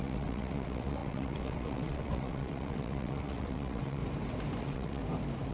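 Airliner cabin noise while descending to land: the engines and the air rushing past the fuselage, heard from inside the cabin as a steady, low, even rumble.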